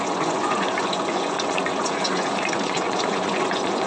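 Egg curry broth with gram-flour dumplings simmering uncovered in a pan: a steady bubbling with many small scattered pops.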